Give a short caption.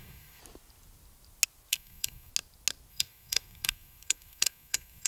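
A sap spile being hammered into a freshly drilled taphole in a maple trunk.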